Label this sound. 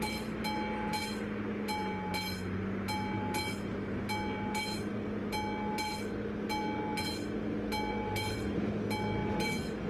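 crossing bell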